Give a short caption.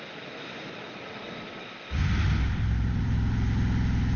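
High-pitched jet turbine whine from aircraft on a flight line, several steady tones over a noisy rush.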